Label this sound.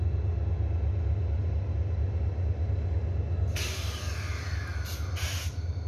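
diesel locomotive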